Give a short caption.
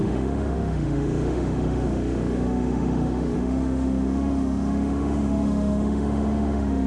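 2017 Can-Am Outlander XMR 1000 ATV's V-twin engine with a Big Gun exhaust, revving up and down several times as it pulls through mud.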